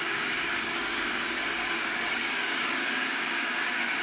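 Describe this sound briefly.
Bosch MCM3501MGB food processor running steadily, blending scooped avocado and lime juice into a smooth avocado butter.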